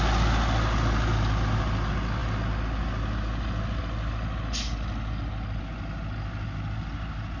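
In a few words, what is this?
tractor engine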